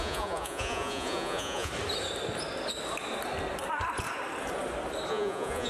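Table tennis rally: the celluloid-type ball clicking sharply off bats and the table, several times a second at irregular intervals. Short high squeaks, likely shoes on the hall floor, sit over the constant background chatter and play from other tables in a reverberant sports hall.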